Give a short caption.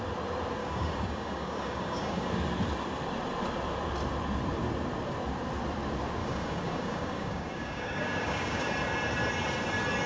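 Bombardier M5000 light-rail trams running past on street track over general street noise.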